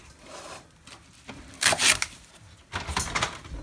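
Kitchen knife chopping through a leek onto a wooden cutting board: several sharp knocks of the blade on the board, with softer slicing and rubbing sounds between.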